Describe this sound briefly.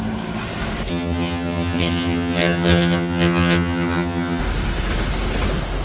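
Heavy trucks on a wet road.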